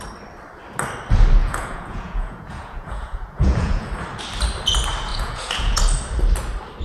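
A table tennis rally: the ball clicking off the bats and bouncing on the table in quick succession, with low thuds of the players' feet on the court floor, ending near the end.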